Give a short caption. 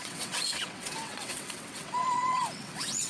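High-pitched squeaks from a baby macaque.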